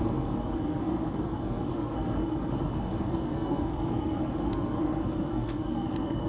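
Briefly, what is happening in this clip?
Jet airliner cabin noise beside an underwing turbofan engine while climbing: a steady, loud roar with a thin, steady high whine above it.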